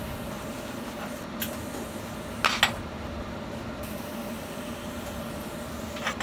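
Steady machine hum, like a running fan, with a few sharp metallic clicks: two loud ones close together about two and a half seconds in and a quick run of smaller ones near the end.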